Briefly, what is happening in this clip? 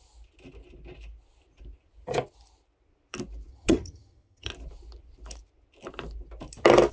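Steel frame and loose hardware of a mower lift jack being handled and moved during assembly: irregular metal clanks, knocks and scrapes.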